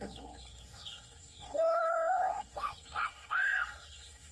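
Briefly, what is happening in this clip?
Chickens calling: a handful of drawn-out calls that rise and fall in pitch.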